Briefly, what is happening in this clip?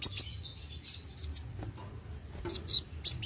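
Male sunbird (kolibri wulung) singing in full voice.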